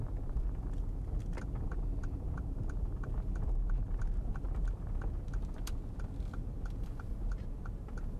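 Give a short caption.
2013 Mercedes-Benz GL 63 AMG's 5.5-litre twin-turbo V8 and tyres giving a steady low rumble as the SUV drives through town.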